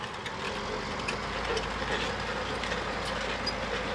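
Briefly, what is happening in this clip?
Caterpillar D6H crawler dozer's six-cylinder diesel engine running steadily.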